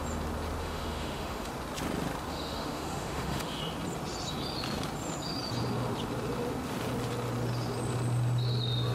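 Outdoor ambience with scattered brief high chirps of small birds and a few light clicks. A low buzzing hum swells about five seconds in and is loudest near the end.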